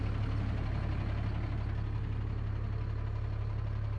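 Motorhome engine idling steadily, a continuous low hum with even engine noise above it.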